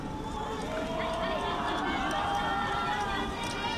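Voices of several people calling out at once, some in long drawn-out calls, with a few sharp clicks near the end.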